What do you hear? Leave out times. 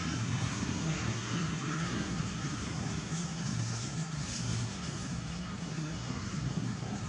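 Steady outdoor background din: a low hum with indistinct voices, without any clear single event standing out.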